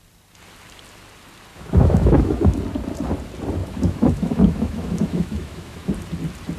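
Rain falling, with a long, rolling rumble of thunder that breaks in about one and a half seconds in.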